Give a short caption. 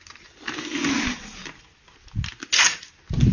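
Paper masking tape being handled, torn and rubbed down by hand, with crinkling of the taped paper.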